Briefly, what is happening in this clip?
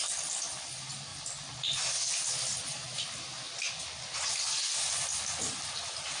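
Gourd kofta balls deep-frying in hot oil in a wok, a steady sizzle. The sizzle swells up several times as more raw balls are lowered into the oil.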